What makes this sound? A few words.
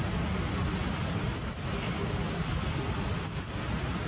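bird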